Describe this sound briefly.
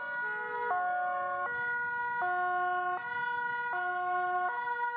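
A heavy vehicle's engine running and getting louder.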